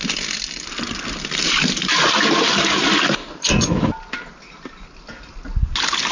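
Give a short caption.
Water trickling from the partly opened brass valve of a plastic IBC water tote into a stainless steel pot.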